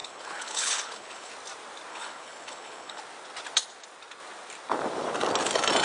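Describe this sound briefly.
Sparse faint clicks and rustles.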